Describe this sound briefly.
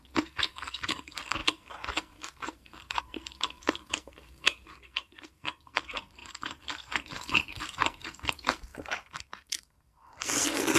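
Close-miked eating sounds: wet chewing and smacking of spicy braised chicken and glass noodles, with many quick clicks.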